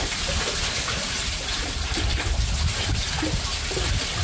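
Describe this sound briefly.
Running water.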